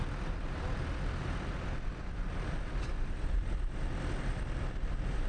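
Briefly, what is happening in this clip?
Massey Ferguson tractor engine running steadily at low revs, a low even drone.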